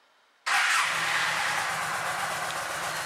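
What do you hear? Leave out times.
2009 Yamaha V Star 1300's 1304 cc V-twin engine starting: a few faint clicks.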